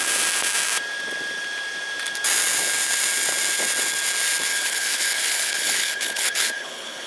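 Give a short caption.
MIG welding arc from a Hobart Handler 140 wire-feed welder laying beads on mild steel.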